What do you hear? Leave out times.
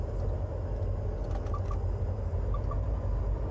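Semi truck heard from inside its cab while driving: a steady low engine and road drone that holds level throughout.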